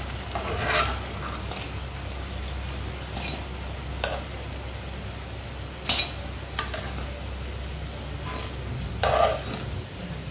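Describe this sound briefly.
Potato kababs frying in shallow oil with a soft sizzle, with scattered scrapes and clinks of a metal spatula and a wire-mesh strainer against the pan as they are lifted out to drain.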